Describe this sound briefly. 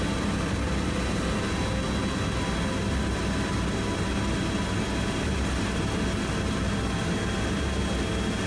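Helicopter cabin noise in flight: a steady, loud low rumble of rotor and engine, with a faint steady high whine above it.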